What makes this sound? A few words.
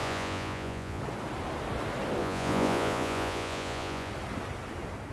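ocean waves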